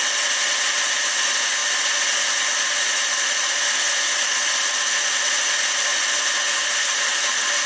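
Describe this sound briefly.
Precision Matthews PM-727M mill's spindle motor and poly-V belt drive running steadily at 3,000 RPM: a loud, even whine with several high steady tones.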